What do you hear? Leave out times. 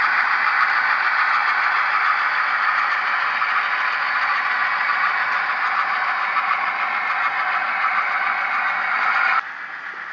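HO scale model trains running on the layout, a steady rolling clatter and hiss of wheels and motors on the track.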